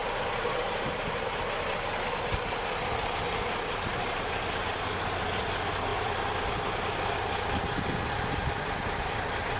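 Semi-truck diesel engine idling steadily at close range, a continuous low rumble.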